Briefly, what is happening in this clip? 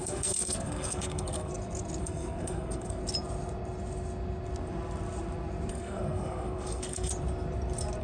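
Thin steel feeler-gauge blades clinking and rattling against one another and the extruder's metal as they are fanned and pushed in by hand to measure the gap.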